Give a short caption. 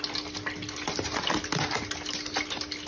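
Plastic cat-treat container being handled and its flip lid opened: a scatter of light plastic clicks and rattles.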